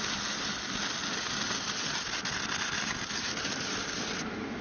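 Electric arc welding: the welding arc gives a steady hiss with crackling, then cuts off sharply about four and a half seconds in.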